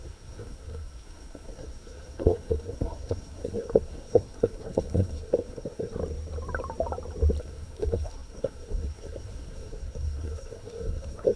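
Stream current heard underwater through a submerged camera: a muffled low rumble with many small clicks and knocks of pebbles on the gravel bed, over a faint steady high tone. Near the end come a few loud sharp knocks.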